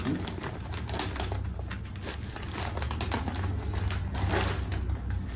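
Stiff sego gele headtie fabric crinkling and rustling with an irregular papery crackle as hands fold, press and tuck it around a head.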